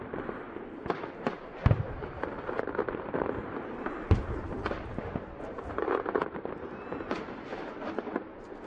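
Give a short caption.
Aerial firework shells bursting.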